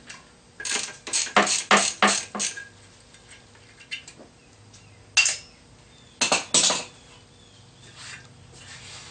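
Metal clinks of wrenches and nuts on the cylinder studs as the studs are tightened with two locked nuts: a quick run of about six clinks between a half and two and a half seconds in, then a few more spaced clinks around four and a half to six and a half seconds in.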